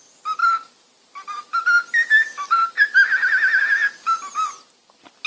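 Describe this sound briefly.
Cockatiel whistling a tune in short phrases: some are warbling trills, some are quick upward sweeps, with brief pauses between them.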